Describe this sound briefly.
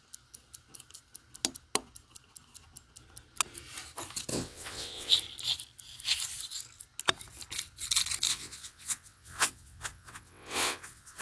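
Irregular sharp clicks and taps of steel tweezers and pegwood working on the discs and plate of a small watch movement, with a faint steady hum of a clothes dryer running under them.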